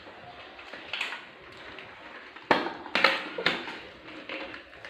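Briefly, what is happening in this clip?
Children eating deep-fried chicken: crackly crunching and handling of the food, with several sharp clicks as fingers and chicken knock against the steel plate and sauce bowls.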